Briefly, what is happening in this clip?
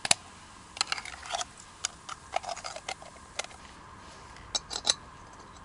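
Irregular light clicks and taps of small objects being handled, coming singly and in short clusters.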